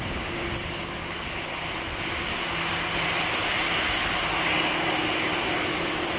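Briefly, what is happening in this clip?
Airbus A330-300's Rolls-Royce Trent 700 turbofan engines on final approach and flare: a steady jet rush with a few held whining tones through it.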